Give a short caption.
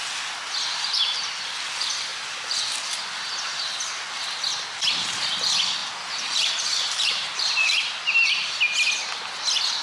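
Many birds chirping and singing together, a dense, overlapping run of short, high chirps over a faint steady background hiss.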